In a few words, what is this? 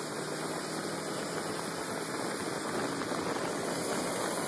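boat engine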